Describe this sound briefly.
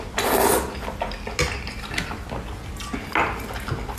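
Close-miked eating: chewing and slurping mouth sounds, with chopsticks tapping against a glass bowl again and again.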